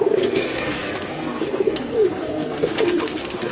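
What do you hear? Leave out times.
A flock of domestic pigeons cooing together in overlapping calls, with short flutters of wings now and then as they crowd a feeder.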